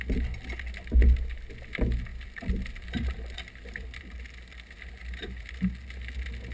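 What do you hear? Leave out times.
Muffled underwater sound of exhaust bubbles around twin Yanmar sterndrives.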